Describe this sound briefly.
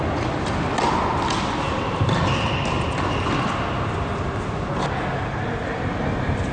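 Tennis balls struck by rackets and bouncing on an indoor hard court: several sharp pops with a short echo, the clearest four spread through the rally, over a steady low background rumble.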